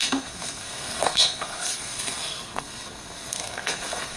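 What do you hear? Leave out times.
A silicone baking mat being folded over snow-skin dough, pressed down by hand and peeled back. Scattered light clicks and taps with soft rubbing between them.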